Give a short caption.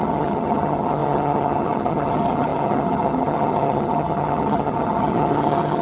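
Rumble of a train moving slowly through a station yard, with two steady high-pitched tones held together throughout.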